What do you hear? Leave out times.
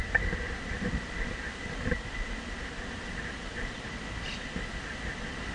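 Wind buffeting an action-camera microphone outdoors, an uneven low rumble that swells and dips, with a thin steady high whine under it.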